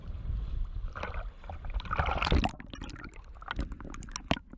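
Water sloshing and splashing around a camera at the surface, then a loud splash about two seconds in as it goes under. After that the sound is muffled underwater, with many small clicks and crackles of moving water and bubbles.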